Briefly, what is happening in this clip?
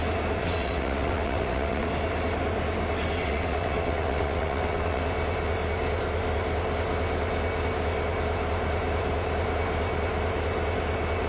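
WDP4 diesel-electric locomotive's two-stroke EMD 16-cylinder engine idling close by: a steady, loud engine drone with a thin high whine on top and a few faint clicks.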